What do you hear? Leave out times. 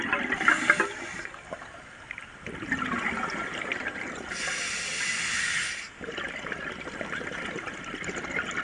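Scuba regulator breathing underwater.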